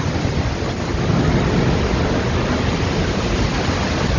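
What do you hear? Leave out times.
Thunderstorm noise: a steady rush of wind and rain.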